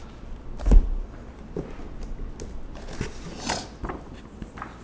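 Comic books being lifted out of a cardboard shipping box and set down on a table: rustling paper and cardboard, with a few soft thumps, the loudest about a second in.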